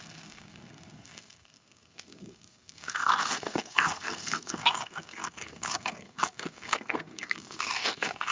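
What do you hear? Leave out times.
Close-miked crunching of deep-fried cheese balls being bitten and chewed, the crisp crust crackling with each chew.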